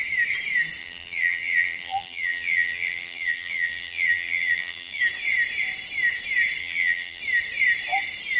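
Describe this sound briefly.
Dense night chorus of insects in tropical riverside forest.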